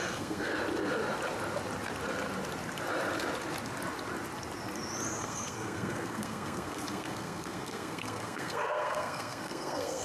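A cat and her kittens eating wet cat food from a plastic tray, with many small chewing and smacking clicks. Birds chirp faintly now and then, and there is one short, louder sound about eight and a half seconds in.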